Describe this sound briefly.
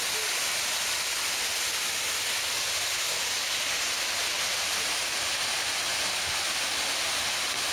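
Mountain waterfall: water pouring and splashing down over rocks in a steady, loud rush.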